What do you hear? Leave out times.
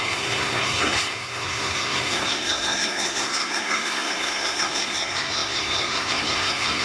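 Small 0.5 hp, 220 V electric water pump running with a steady hum while being primed: water is poured into its chamber to drive out the air that kept it from pumping.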